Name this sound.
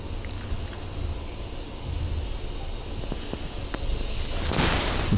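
cat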